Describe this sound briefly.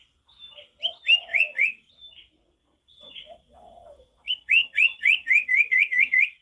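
Common iora (sirtu) singing.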